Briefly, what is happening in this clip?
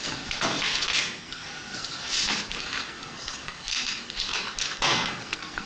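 Irregular clicks, knocks and rustling from handling at a wheelchair, as a seated patient's legs and feet are moved and set in place. A few sharper knocks stand out among the softer clicks.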